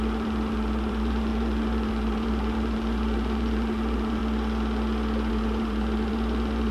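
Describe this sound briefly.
Film projector running: a steady hum with a few faint clicks.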